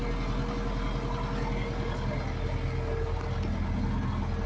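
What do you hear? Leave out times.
Zetor 6340 tractor's diesel engine running under load, heard from inside the cab.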